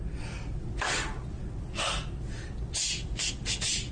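A person making pretend crying sounds: short breathy sniffs and sobs without voice, about seven of them, coming closer together toward the end.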